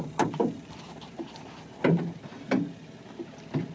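Irregular hollow knocks against a small boat's hull as a trotline is hauled in hand over hand: a quick cluster of three at the start, then single knocks spaced about a second apart.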